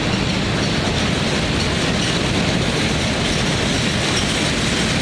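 Mixed freight train of boxcars and hoppers passing close by at speed, its cars and wheels making a loud, steady rumble and clatter on the rails.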